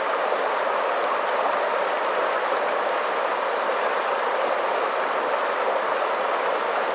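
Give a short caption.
Swollen, muddy river rushing through rapids.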